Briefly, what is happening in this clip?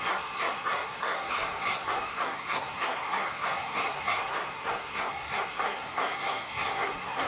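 Steam exhaust chuffing from the Proto-Sound 3.0 sound system of an MTH HO-scale Erie 2-8-8-8-2 Triplex steam locomotive.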